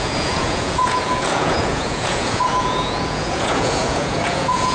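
Small radio-controlled cars running on an outdoor course: a steady hiss with several sharp clacks and a brief rising motor whine about halfway through. Three short steady high beeps sound along the way.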